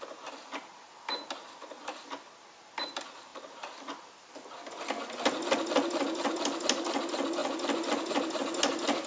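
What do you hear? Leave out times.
Sewing machine starting a seam.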